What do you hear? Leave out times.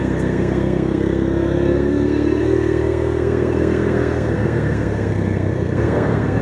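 Motorcycle engine running steadily while riding, with no change in engine speed.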